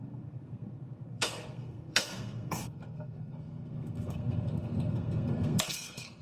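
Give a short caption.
A handful of sharp metallic clanks, five in all, each ringing briefly.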